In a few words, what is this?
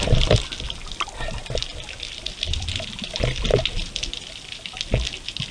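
water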